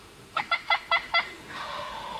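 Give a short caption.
Wild turkey tom gobbling.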